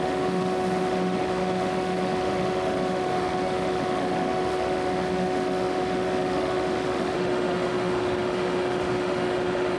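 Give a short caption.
Diesel power pack of a self-propelled modular transporter (SPMT) running at a constant speed, driving the transporter slowly under a 180-tonne tank. It makes a loud, steady drone with a constant whine over it, unchanged throughout.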